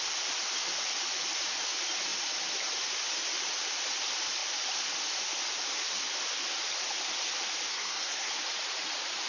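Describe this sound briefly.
Waterfall running steadily, an even, unbroken hiss of falling and rushing water.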